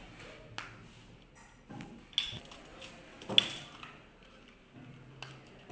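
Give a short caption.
Plastic bottle neck and its screw cap being handled while moulding pellets.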